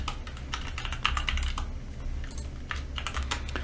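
Typing on a computer keyboard: an irregular run of quick key clicks.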